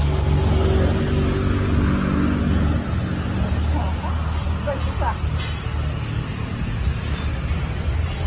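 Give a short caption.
Low rumble of passing motor vehicles, with a person's voice at times.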